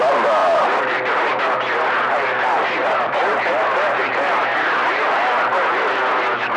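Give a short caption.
CB radio receiver on channel 28 picking up distant stations over skip: garbled voices buried in heavy static and fading noise.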